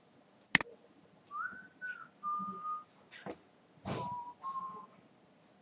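A person whistling a few short, steady notes, each lower than the one before. There is a sharp click about a second in.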